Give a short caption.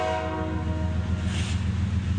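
CSX GE ES44AH diesel locomotive approaching with its low engine rumble under four blasts of its air horn: two long, one short, one long, the grade-crossing warning signal.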